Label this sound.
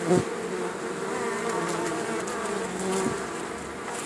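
honeybees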